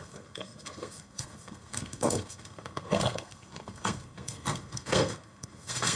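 Hands opening a cardboard trading-card hobby box and handling the card packaging inside: a run of short cardboard scrapes, rustles and clicks, the sharpest about five seconds in.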